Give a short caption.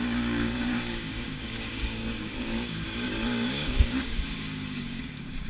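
A motocross dirt bike's engine heard at close range from a helmet camera while riding, revving up and dropping back over and over with throttle and gear changes. A few sharp knocks from the track come through.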